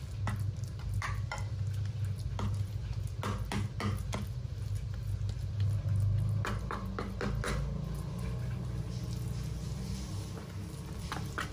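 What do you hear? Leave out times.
Kitchenware being handled: scattered light clinks and taps of utensils and dishes at an uneven pace, over a steady low hum.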